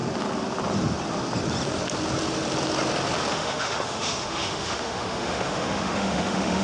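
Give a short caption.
Birds calling, with short calls scattered at irregular intervals over a steady outdoor background noise.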